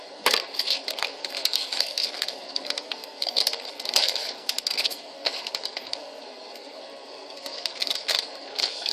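Plastic packaging crinkling and crackling as it is handled close to the microphone, in two spells, with a sharp knock about half a second in.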